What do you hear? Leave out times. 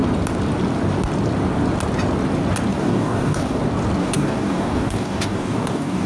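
Pulsed micro-TIG cold welder (Taiwan Power SC200) running a seam on 0.49 mm black iron sheet in continuous pulse mode.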